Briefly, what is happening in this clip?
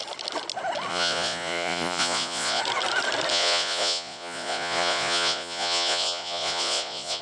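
RC buggy running, heard from a camera mounted on the car: motor whine rising and falling in pitch with the throttle, together with rattling drivetrain and tyre noise.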